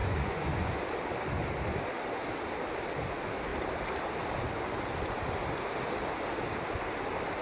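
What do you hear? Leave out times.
Steady rush of a clear mountain river flowing, with uneven low wind rumble on the microphone.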